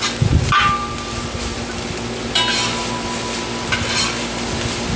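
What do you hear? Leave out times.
Metal spatula scraping and knocking against a Voyager disc cooker's disc pan while fried rice and frozen mixed vegetables are stirred, over a steady sizzle.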